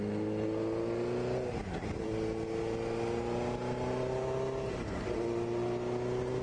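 Suzuki GSX-R600 K1's inline-four engine accelerating through the gears, its pitch climbing steadily and dropping at two upshifts, about one and a half seconds in and again about five seconds in.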